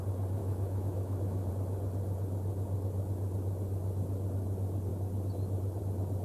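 Steady low electrical-sounding hum over a rumbling hiss, the background noise of an outdoor nest-camera microphone, with no bird calls standing out.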